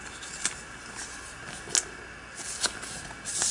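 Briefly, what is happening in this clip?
Light handling noise from a thick plastic trading card turned in the fingers: scattered small clicks and taps.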